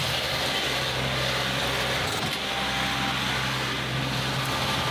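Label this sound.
tractor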